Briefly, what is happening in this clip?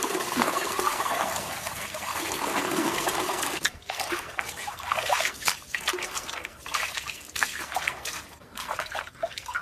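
Tap water gushing from a PVC pipe into a large metal basin while raw chicken legs are rinsed under the stream.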